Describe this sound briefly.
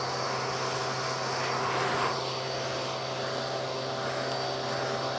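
Vacuum cleaner motor running with a steady drone as its hose wand is worked over a shaggy rug.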